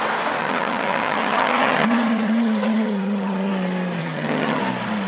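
Lamborghini Aventador's V12 engine pulling away, with a rush of exhaust noise at first, then about two seconds in a clear engine note that slowly drops in pitch as the car drives off.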